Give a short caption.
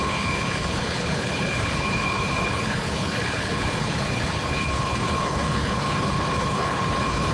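Rubber extrusion and vulcanization line running: a steady mechanical hum and rumble with a faint steady whine.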